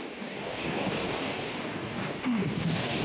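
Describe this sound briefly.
Surf washing onto a sandy beach.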